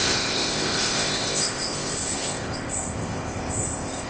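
Circumvesuviana electric multiple-unit train pulling into the station, its wheels squealing on the rails: a shrill high squeal that eases after about two and a half seconds into thinner, broken squeaks, over a low rumble.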